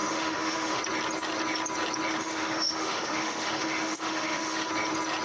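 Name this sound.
lathe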